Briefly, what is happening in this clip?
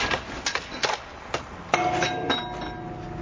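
Skis and ski boots knocking and clattering on the roof of an ATM booth and its handrail as a skier scrambles up and drops off.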